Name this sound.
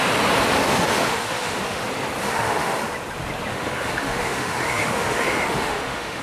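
waves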